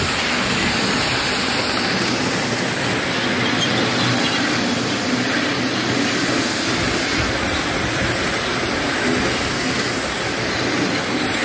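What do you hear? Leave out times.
5-inch gauge coal-fired live-steam model of a Britannia locomotive running on its track: a steady hiss of steam mixed with the running noise of the wheels on the rails, without distinct separate beats.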